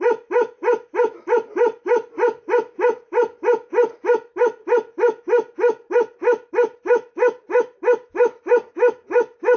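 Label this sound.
dog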